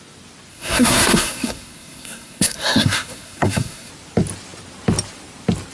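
Evenly paced footsteps, sharp knocks about every two-thirds of a second, growing fainter as they walk away. Just before them, a short laugh at the start and a brief rush of noise about a second in.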